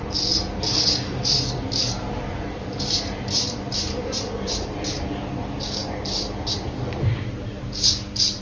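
Stainless Henckels Friodur straight razor scraping through lathered beard stubble on the neck in short strokes. The strokes come in quick runs of two to four with brief pauses between, during a with-the-grain pass.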